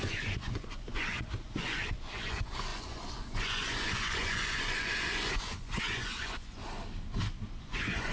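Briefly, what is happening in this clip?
Vacuum cleaner running as its nozzle sucks up dirt from a car's floor carpet.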